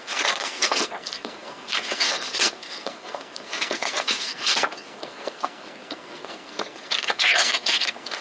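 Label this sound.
book pages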